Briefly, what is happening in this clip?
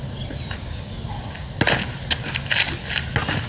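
A basketball dribbled hard on an asphalt court: sharp bounces coming in uneven runs.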